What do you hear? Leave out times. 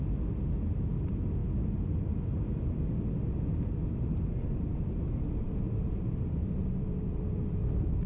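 Airbus A319 airliner heard from inside the cabin.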